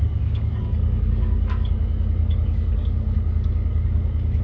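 A car's engine and road noise heard from inside the car: a steady low rumble with scattered faint high ticks.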